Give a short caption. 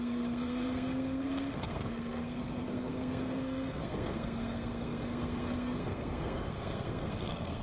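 Kawasaki ZZR1100 inline-four motorcycle engine in a Terrapin single-seater racing car, heard onboard at full throttle.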